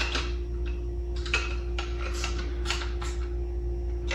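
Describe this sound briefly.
Light clicks and ticks from a hex-bit driver turning a pistol-grip screw into a rifle chassis.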